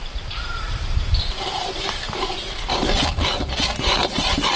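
Masala paste frying in oil in a large kadai. From about three seconds in, a metal spatula stirs and scrapes it in quick, irregular strokes.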